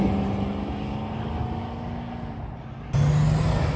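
Engine of an old Ford pickup truck pulling away at a steady pitch and fading as it drives off. About three seconds in, an abrupt cut to the louder, lower-pitched engine of a 1980s Buick Regal rolling past.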